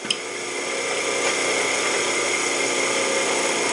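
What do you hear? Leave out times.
Drill press running with a twist drill boring a 5/16-inch hole through a metal plate. The motor hums quietly.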